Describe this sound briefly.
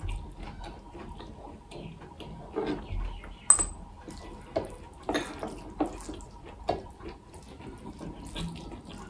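Close-up eating sounds: wet chewing and lip smacks, with the squish of a hand mixing dal and rice in a metal plate.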